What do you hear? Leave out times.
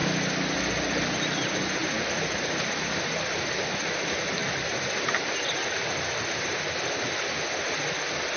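Steady rush of river water.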